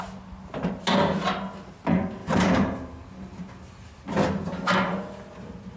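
A series of about six knocks and clunks, some with a short ringing tail, the loudest about one and two and a half seconds in, over a faint steady low hum.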